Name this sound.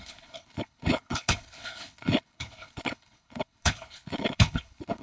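knocking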